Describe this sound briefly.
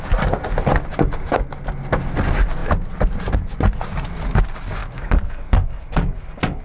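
Close handling noise of a fabric-covered Hypervent mattress vent mat being stuck down: rustling and crinkling as the carpet tape's backing paper is peeled off and the mat is smoothed flat. Irregular knocks and scrapes as hands and knees press it onto the plywood bed base.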